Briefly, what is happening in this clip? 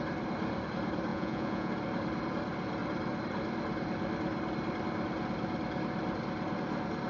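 Diesel engine of a Caterpillar 955L track loader running steadily as the machine crawls.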